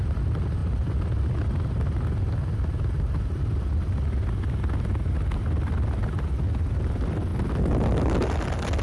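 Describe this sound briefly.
Helicopter in flight heard from the cabin: a loud, steady low rumble of rotor and engine.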